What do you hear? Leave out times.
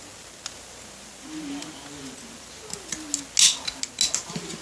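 Metal staple remover prying staples out of cardboard coin holders: sharp clicks and snaps in small clusters, with quieter handling and rustling in between.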